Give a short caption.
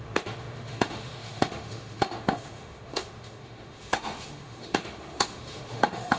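A heavy butcher's chopper chopping through goat ribs onto a wooden log chopping block.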